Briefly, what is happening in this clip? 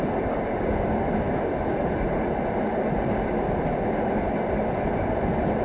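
Passenger train running at steady speed, heard from inside the carriage at the window: a loud, continuous rolling noise of wheels on rails without a distinct clickety-clack beat.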